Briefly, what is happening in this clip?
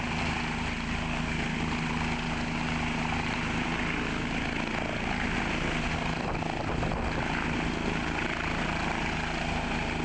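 Bell 429 helicopter hovering low and setting down: the steady beat of its four-blade main rotor over the high whine of its twin turboshaft engines.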